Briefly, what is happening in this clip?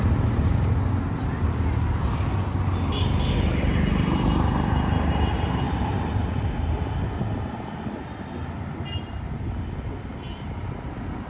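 Street traffic: a series of motor vehicles pass one after another, each swelling and fading.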